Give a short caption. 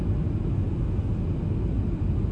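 Steady low cabin roar inside a Boeing 737 MAX 8 on approach, from its CFM LEAP-1B turbofans and the airflow over the fuselage, heard from a window seat beside the wing.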